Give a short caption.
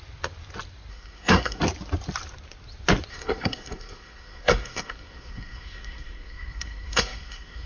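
Blade chopping into wood.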